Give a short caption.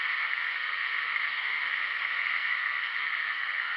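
Steady rushing of waterfall and fast-flowing river water, an even hiss that does not change.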